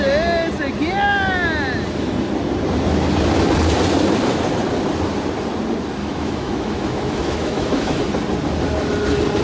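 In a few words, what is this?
freight train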